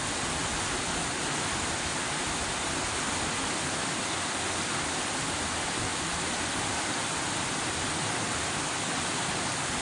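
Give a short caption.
Shallow river water rushing and splashing over rocks in a steady hiss.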